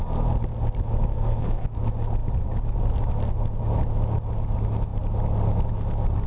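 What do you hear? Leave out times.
ATV engine running steadily as the machine drives along a dirt trail.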